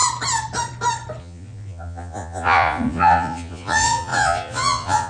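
Seven-week-old Cardigan Welsh Corgi puppy whining and yipping: a string of short, high-pitched cries, with a louder pair about three seconds in.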